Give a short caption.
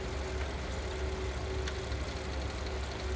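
Frick sawmill's large circular saw blade spinning free between cuts, with its belt-driven mill machinery running: a steady hum with a held tone, with no cut in progress.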